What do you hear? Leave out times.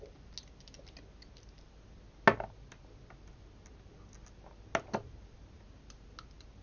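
Small glass bottles and a dropper cap handled on a tabletop.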